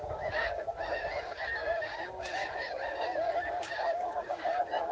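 A flock of geese honking, many short calls overlapping in a steady chorus.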